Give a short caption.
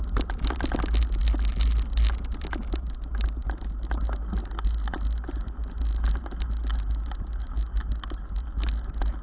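Mountain bike ridden over a rough grassy track and gravel road, heard through a camera mounted on the handlebar: a constant low rumble with frequent rattling knocks as the bike jolts over bumps.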